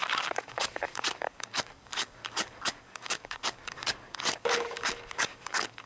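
Liquid-fuel camping stove being lit by hand: a long run of sharp, irregular clicks from repeated igniter strikes at the burner, the burner slow to catch.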